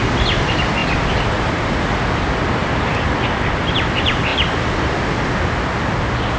慈湖, Jinning Township - Birds singing
Birds singing, Forest and Wind
Zoom H2n MS+XY